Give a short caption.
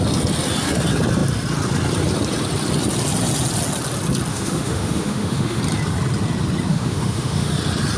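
Riding a small motorcycle through street traffic: engine and road noise under heavy, gusting wind buffeting on the microphone.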